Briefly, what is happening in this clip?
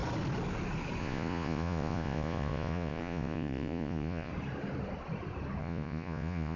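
Vans and lorries driving onto a roll-on/roll-off ferry's vehicle deck, their engines making a loud, steady low rumble.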